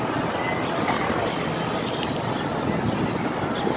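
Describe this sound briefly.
Steady outdoor crowd ambience: a continuous rumbling hum of the surroundings with faint voices of people nearby mixed in.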